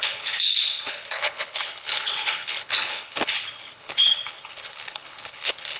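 Hands handling and untangling a scooter rack light kit and its cables. A sharp click comes near the start, followed by a series of short rattles and small metallic clinks, some with a faint ring.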